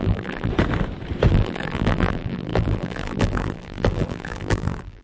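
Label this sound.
camera handling noise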